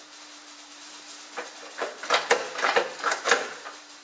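A quick run of sharp metallic clicks and clunks from a metal lathe's speed-change gear levers being shifted to the slowest speed and the chuck being handled to let the gears mesh, over a steady faint hum.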